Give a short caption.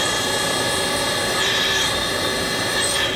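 Mazak Megaturn Smart 600M vertical turning center cutting metal: a steady machining noise with several held tones from a turning cut.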